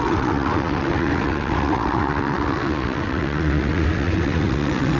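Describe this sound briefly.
Road traffic on a city street: a steady mix of vehicle engines and tyres.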